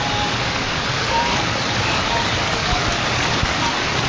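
Steady splashing of swimming-pool bubbler fountain jets, an even watery hiss, with a brief low thump about three and a half seconds in.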